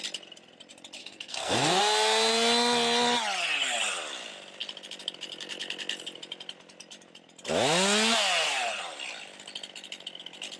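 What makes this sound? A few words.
chainsaw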